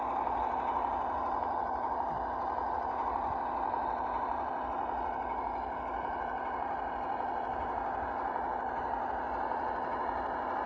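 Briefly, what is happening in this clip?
Simulated ZIL-131 V8 engine sound from a 1:12 radio-controlled model truck's sound module, running steadily.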